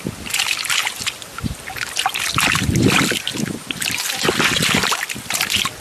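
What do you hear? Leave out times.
Hands scooping and working through shallow muddy water and mud, sloshing and squelching in three irregular bursts with quieter gaps between.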